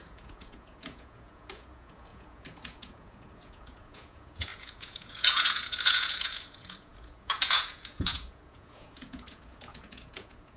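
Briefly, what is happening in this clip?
Computer keyboard being typed on, single keystrokes clicking irregularly. Three short bursts of clinking rattle stand out.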